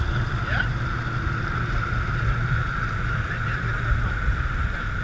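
Twin Mercury outboard motors running steadily at trolling speed, with water washing past the hull.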